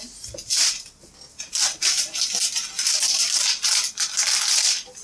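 Plastic packaging of soft-plastic fishing baits rustling and crinkling as the packs are handled, in several short bursts with quiet gaps between.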